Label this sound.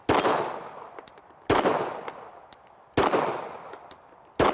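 pistol gunshot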